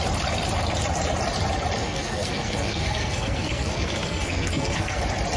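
Tiered garden fountain trickling steadily, water falling from basin to basin.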